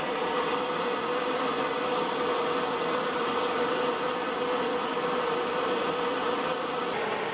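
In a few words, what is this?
gas torch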